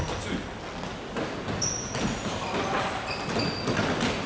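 Futsal ball being kicked and bouncing on an indoor court, repeated dull thuds, with short high squeaks of players' shoes on the floor.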